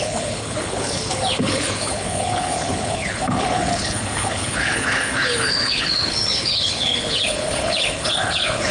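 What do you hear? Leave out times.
Birds chirping and calling, many short high chirps and curved calls overlapping.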